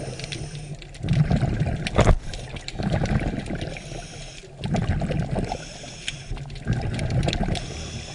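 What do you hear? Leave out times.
Scuba regulator breathing and exhaust bubbles, muffled through an underwater GoPro housing.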